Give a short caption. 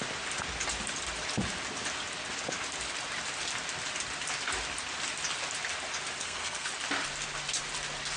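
Steady rain falling, an even hiss with scattered sharp drops ticking.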